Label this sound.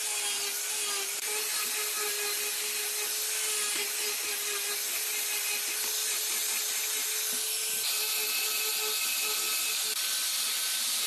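angle grinder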